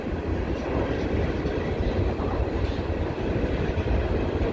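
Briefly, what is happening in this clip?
Tank cars and open hopper cars of a long freight train rolling past: a steady rumble of steel wheels on the rails.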